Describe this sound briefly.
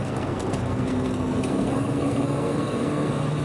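Holset-turbocharged Volvo S40 T4 four-cylinder engine heard from inside the cabin under hard driving, its pitch climbing and dropping several times as the driver accelerates, shifts and lifts for corners, over steady road and tyre noise.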